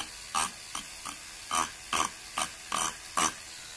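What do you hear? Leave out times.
Flex-shaft handpiece of a restored Lucas dental pendant motor, its small rotary wheel touched to carved wood in about a dozen short grinding bursts, with a low steady background between them.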